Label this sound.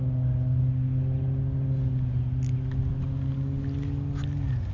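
motor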